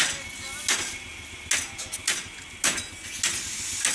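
A run of sharp taps or knocks at a fairly steady pace, about one every two-thirds of a second, seven in all.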